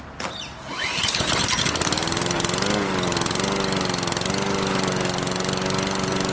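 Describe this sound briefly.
Small lawnmower engine being pull-started: a few sharp yanks.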